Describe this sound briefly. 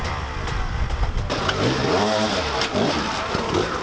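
Enduro dirt bike engines revving up and down again and again in short throttle bursts as the bikes climb over rocks and ledges in a stream bed.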